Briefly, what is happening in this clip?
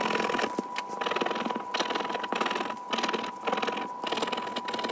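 A pink plastic scratcher tool scraping the coating off a paper scratch-off lottery ticket in short bursts of strokes, with small clicks and taps of the tool on the card.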